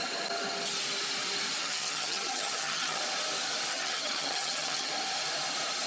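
Lathe spinning a metal pressure cooker body with a gloved hand pressed against the turning surface: a steady machine hum with a hiss of rubbing, which grows brighter about half a second in.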